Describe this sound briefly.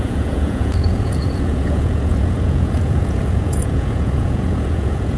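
Steady low rumble outdoors with no speech, broken only by a few faint clicks.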